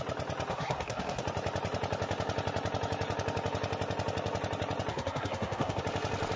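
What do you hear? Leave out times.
Miniature model diesel-engine water pump running with a fast, steady engine-like clatter.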